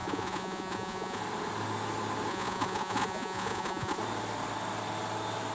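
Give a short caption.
UD Quester GKE 280 tractor's GH8E diesel engine running as the loaded truck pulls away.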